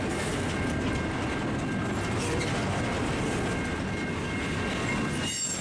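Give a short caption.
CSX double-stack intermodal freight train rolling steadily through the crossing, its wheels clacking over the rail joints under a continuous rumble. Over it the crossing's mechanical signal bells keep up a steady ringing.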